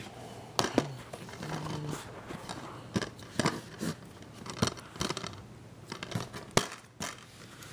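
Plastic DVD case being handled and opened: a string of sharp clicks and taps with rustling between them, the loudest clicks about half a second in and about six and a half seconds in.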